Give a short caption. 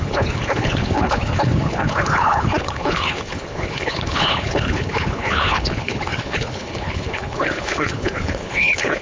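Mallard ducks and mute swans calling here and there.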